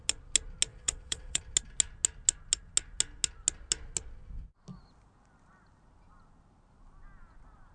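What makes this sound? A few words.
tent peg hammering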